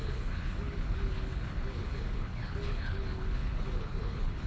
精忠新村, Hsinchu City - in the park
in the park, Bird call, traffic sound, Binaural recordings, Sony PCM D100+ Soundman OKM II
East District, Hsinchu City, Taiwan